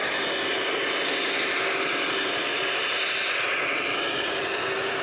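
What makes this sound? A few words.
model train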